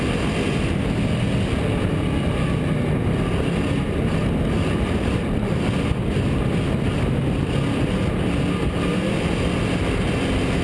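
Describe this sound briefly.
Bomber-class dirt-track race car's engine running loud, heard from inside the cockpit over a steady rush of noise, its pitch rising and falling as the driver gets on and off the throttle.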